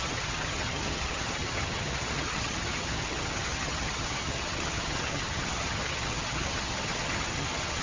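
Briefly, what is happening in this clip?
Fountain water splashing and falling steadily: an even, unbroken rushing hiss.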